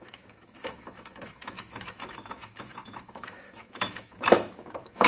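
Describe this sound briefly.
Irregular metal clinks, knocks and scrapes of hand tools and an internal coil-spring compressor being worked in and around a car's rear coil spring, with a handful of sharper knocks scattered through.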